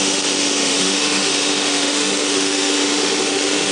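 John Deere pulling tractor's diesel engine running hard under load at a steady pitch as it drags the weight sled down the track, pouring out black smoke.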